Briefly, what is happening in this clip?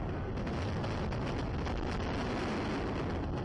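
A fireworks finale barrage: many shells bursting so close together that the bangs merge into one loud, continuous rumbling crackle with no gaps.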